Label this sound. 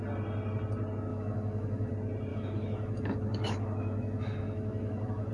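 background hum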